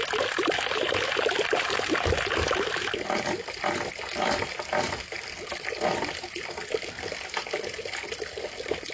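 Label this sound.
water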